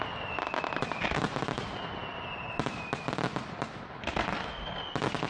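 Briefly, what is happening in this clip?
Fireworks finale at close range: a rapid, near-continuous run of shell bursts and crackling.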